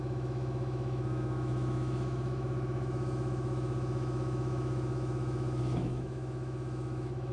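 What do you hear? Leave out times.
Kubota KX057-4 mini excavator's four-cylinder diesel engine running steadily at working revs as the machine swings and works its bucket and thumb to grab a log round.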